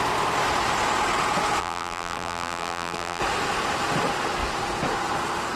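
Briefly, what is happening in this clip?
Engine of a small 1957 diesel locomotive running as it moves off along the track with a wagon, gradually fading as it draws away.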